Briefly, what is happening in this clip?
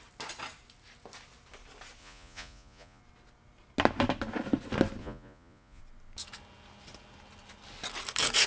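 Sheet of sandpaper rubbed by hand over a wooden saw handle: rapid back-and-forth rasping strokes, stripping the old finish down to bare wood.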